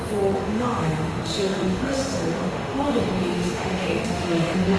Faro, Portugal - Faro - Portugal - Airport
Faro - Portugal
Aéroport - ambiance hall d'embarquement.
Zoom H3VR
7 October 2018